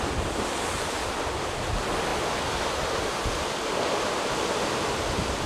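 Sea surf washing against a rocky shoreline, a steady rush of water, with wind on the microphone.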